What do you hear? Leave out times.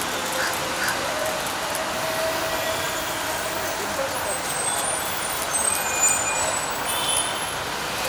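Outdoor street ambience: a steady wash of road traffic noise with indistinct murmuring voices of people nearby, no single sound standing out.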